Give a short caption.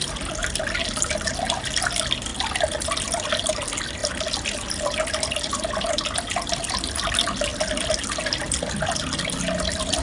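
Aquarium water circulating: a steady rush of splashing, bubbling water with many small pops and crackles.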